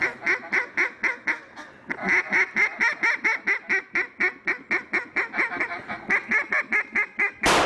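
Mallard duck call blown in a long, even run of quacks, about four to five a second, with a short break about two seconds in. A sudden loud burst of noise cuts in near the end.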